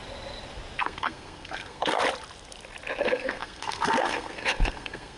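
Irregular splashes and sloshes beside a kayak as a small crappie is reeled in and lifted from the water, with a low knock on the hull near the end.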